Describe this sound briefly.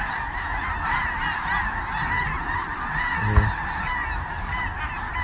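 A large flock of geese calling high overhead: a dense, continuous chorus of many overlapping honks.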